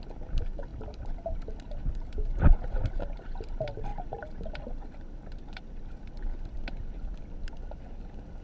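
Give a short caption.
Muffled underwater water noise picked up through a GoPro's waterproof housing while swimming, with irregular low thumps and gushes of moving water.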